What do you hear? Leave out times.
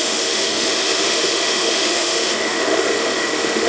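Wood lathe running steadily while a spinning wood blank is worked by hand.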